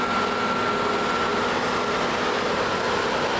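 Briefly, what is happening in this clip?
Claas Trion 720 combine harvester running while cutting barley: a steady mechanical drone from its Cummins engine and threshing gear.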